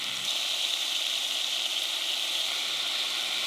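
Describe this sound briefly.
Pork neck sizzling and frying on a cast-iron pot-lid griddle.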